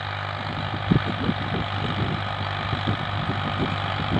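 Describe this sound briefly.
Ford 4000 tractor's three-cylinder engine running steadily under load as it pulls a ridger through ploughed soil, growing louder as the tractor approaches.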